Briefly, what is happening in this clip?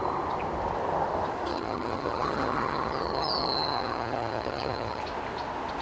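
Passing road traffic.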